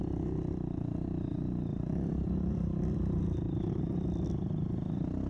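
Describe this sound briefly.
Dirt bike engine running steadily under load while riding a trail.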